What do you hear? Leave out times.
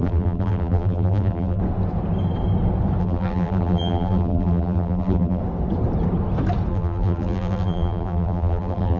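A boat's motor running steadily with a low, even hum.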